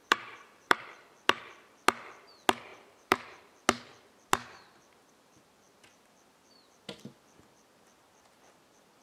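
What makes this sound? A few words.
hatchet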